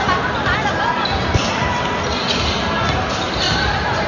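Basketball being dribbled on a hardwood court, faint under the murmur of a gym crowd and distant voices.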